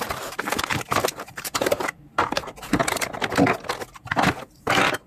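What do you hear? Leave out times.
Unboxing a mini 3D printer: cardboard and plastic packaging rustling and crinkling in irregular bursts, with scrapes and light knocks as plastic parts are lifted out of the box and set down.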